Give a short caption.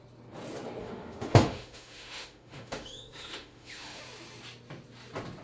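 Kitchen cupboard doors being opened and shut, giving a series of sharp knocks and bangs.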